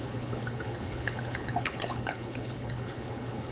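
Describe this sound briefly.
White wine being poured into a pan of sautéing bell peppers and onions, liquid trickling and dripping into the hot pan.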